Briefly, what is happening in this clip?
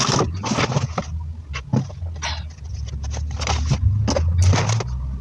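Rummaging through a backpack and flipping through a notebook's pages.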